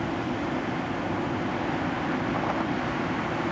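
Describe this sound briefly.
Steady drone of the bucket truck's Cat C13 diesel engine running with the boom raised.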